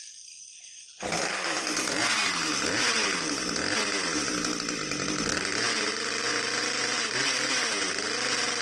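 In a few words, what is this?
chainsaw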